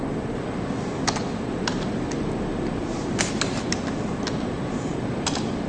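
A handful of irregular computer keyboard keystrokes, single sharp clicks spread out over several seconds, over a steady low background hum.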